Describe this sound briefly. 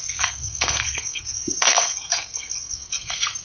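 Leaves and stems rustling and snapping irregularly as weeds are pulled and handled by hand among garden plants, over a steady high insect buzz.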